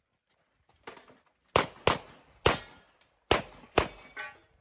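A string of handgun shots, about six in roughly three seconds, some followed by the metallic ring of struck steel targets.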